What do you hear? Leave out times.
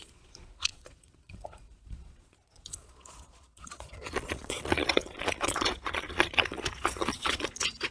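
Close-miked chewing of a mouthful of raw tuna sashimi.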